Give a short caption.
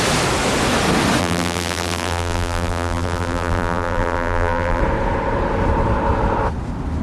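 Wind and sea surf, a steady rushing noise.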